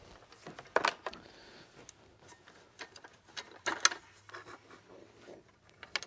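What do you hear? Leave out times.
Milwaukee M18 FUEL cordless rear-handle circular saw running and cutting through a board.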